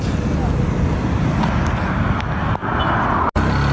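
Road traffic on a busy main road: motor vehicles passing close by with a continuous low rumble, and one passing vehicle swells louder about three seconds in. The sound cuts out for an instant just after that.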